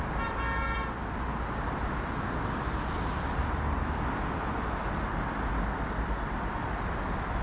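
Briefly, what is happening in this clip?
Steady road traffic noise.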